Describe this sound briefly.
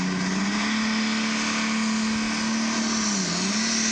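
New Holland pulling tractor's diesel engine under full throttle on a pull, belching black smoke.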